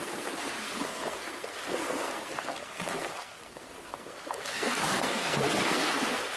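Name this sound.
sea waves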